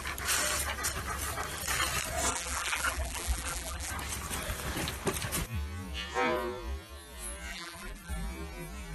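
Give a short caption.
Dogs panting faintly at close range, with scattered clicks and rustles.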